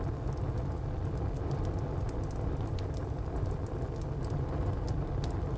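Wood fire burning in a tile stove: a steady low rumble with frequent small, sharp crackles of the burning wood.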